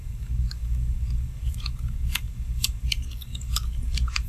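Computer keyboard keys clicking in an irregular scatter of taps as text is typed and corrected, over a steady low hum.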